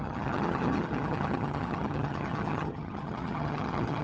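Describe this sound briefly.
International DT466 inline-six diesel of a 1985 International S1900 truck running.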